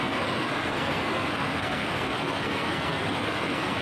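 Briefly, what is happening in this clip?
Water of a small waterfall and stream running steadily.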